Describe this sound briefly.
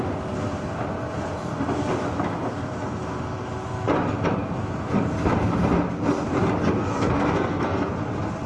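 A long-reach hydraulic excavator's diesel engine running steadily.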